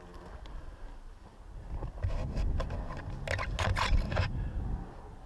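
Dirt bike engine running at low revs, near idle. A cluster of scraping and clattering knocks comes from about two to four seconds in and is the loudest part.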